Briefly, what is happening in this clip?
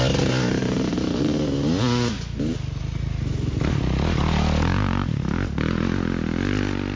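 Off-road racing dirt bikes revving as they pass one after another, engine pitch repeatedly climbing and dropping as riders work the throttle and gears.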